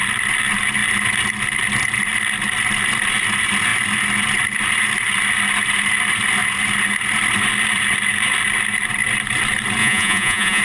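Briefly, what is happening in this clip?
Onboard sound of a small winged dirt-track race car's engine running hard and steadily.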